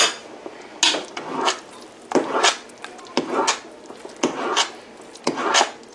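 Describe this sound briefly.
A flat metal spatula stirring and mashing thick haleem in a large metal pot.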